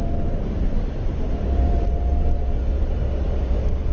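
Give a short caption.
City bus engine and drivetrain heard from inside the passenger cabin: a steady low rumble, with a faint whine that rises in pitch as the bus gathers speed.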